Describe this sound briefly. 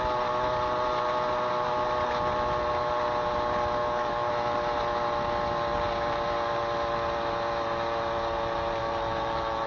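Small moped engine running steadily under way.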